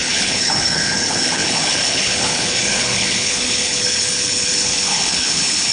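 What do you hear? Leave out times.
Workshop noise in a truck-body fabrication shop.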